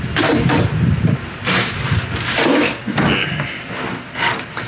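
A series of about six short knocks and clatters from things being handled on a kitchen counter, spaced irregularly.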